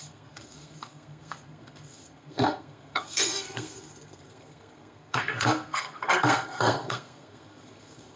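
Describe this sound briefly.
Silicone spatula scraping coconut barfi mixture out of a nonstick pan, with clatter of the pan and spatula against metal kitchenware.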